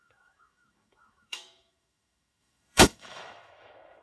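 A single loud gunshot fired at a deer during a hunt, about three seconds in: the shot that brought down the buck. Its echo rolls off over about a second. A short sharp click comes about a second and a half before the shot.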